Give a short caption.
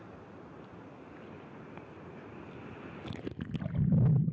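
Ocean waves breaking and washing around a camera held at water level in the surf.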